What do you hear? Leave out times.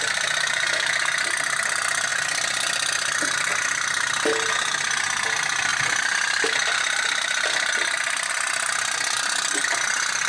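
Pot-pot toy boat's flame-heated steam engine running, its rapid popping blurring into a fast, steady putt-putt buzz with no change in level.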